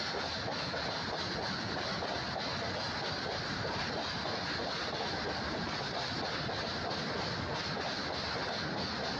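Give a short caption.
Passenger train coaches rolling past at steady speed, with a continuous clickety-clack of wheels over the rail joints.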